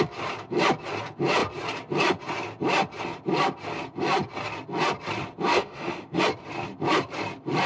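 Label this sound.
hand saw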